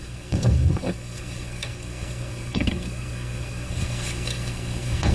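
A plastic model-kit sprue being handled and turned over on a tabletop: several light plastic clicks and knocks, the largest cluster a little after five seconds in, over a faint steady low hum.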